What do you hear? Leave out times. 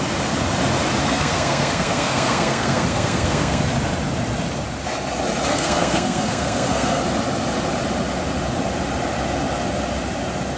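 Sea surf breaking and washing over shore rocks.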